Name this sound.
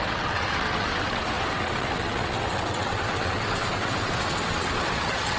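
drone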